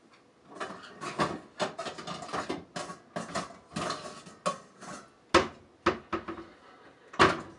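Pots and pans clattering as someone rummages through a lower kitchen cabinet: a run of metal knocks and clanks starting about half a second in, with two louder bangs in the second half.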